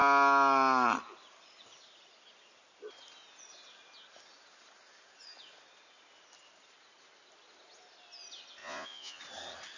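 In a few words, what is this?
cow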